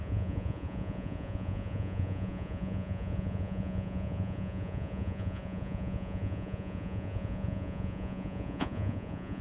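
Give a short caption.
John Deere 6125R tractor's diesel engine running steadily under load while pulling a rotary tiller, heard from the cab.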